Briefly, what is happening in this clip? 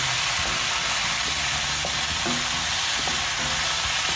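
Sliced mushrooms and broccoli sizzling steadily in hot oil in a wok, stirred and scraped with a wooden spatula.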